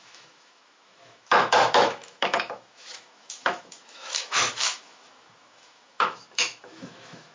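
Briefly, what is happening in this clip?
Irregular wooden knocks and clunks as wooden blocks and hand tools are handled, set down and knocked on a wooden workbench, some in quick clusters.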